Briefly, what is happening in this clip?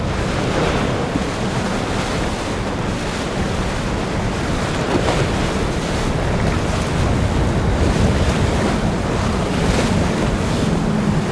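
Boston Whaler 230 center console's Mercury outboard running steadily as the boat cruises past, under water rushing off the hull and wind on the microphone.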